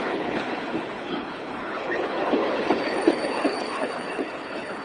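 Railroad cars rolling past on the rails: a steady wheel rumble with scattered knocks over the middle and a faint high-pitched wheel squeal.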